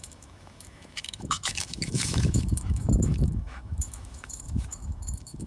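German Shepherd moving about, her collar tags and leash clip jingling. A louder stretch of rustling and thumping starts about one and a half seconds in and lasts a couple of seconds.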